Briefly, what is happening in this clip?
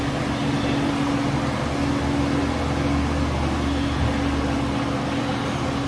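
Steady low hum with a faint hiss: household room tone from a running machine.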